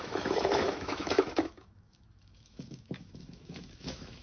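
A handful of tangled costume jewelry jingling and clinking as it is scooped up, a dense rattle for about a second and a half, then a few separate light clicks as pieces are set down.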